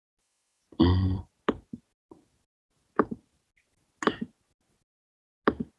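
A short low hum about half a second in, then a string of about six soft, separate clicks and knocks spread over the next few seconds.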